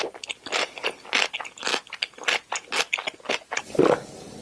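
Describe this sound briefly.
Close-up ASMR chewing of spicy instant noodles.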